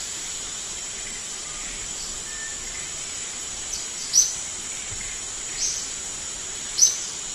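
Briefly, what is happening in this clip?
Forest ambience.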